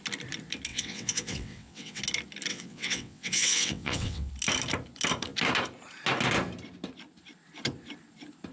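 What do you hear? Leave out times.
Irregular metal clicks, clanks and knocks from U-joint caps and tools being worked into a double cardan driveshaft yoke.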